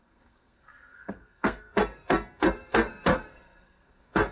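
Mallet blows driving a lathe center into the end of a cherry blank: a light tap about a second in, then six hard blows at about three a second, a short pause, and two more near the end.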